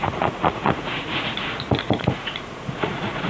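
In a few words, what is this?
clicking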